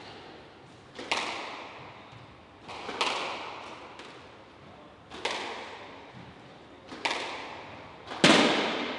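A squash rally: five sharp cracks of the ball being struck by rackets and hitting the walls, about two seconds apart, each ringing on in the echoing court; the last is the loudest.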